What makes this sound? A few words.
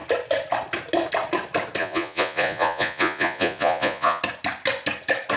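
egg beating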